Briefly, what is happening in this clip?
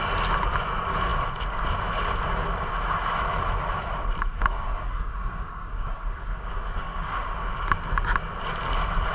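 Steady wind rush on the microphone and a low rumble of tyres rolling on a paved path, from a camera riding along on a bicycle, with a steady mid-pitched hum running underneath.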